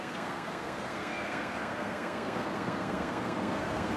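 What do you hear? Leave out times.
Steady rush of waves and moving water.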